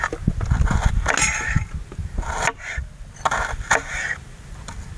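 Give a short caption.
Kitchen knife slicing a red onion on a wooden cutting board: a soft crunch as the blade goes through the layers.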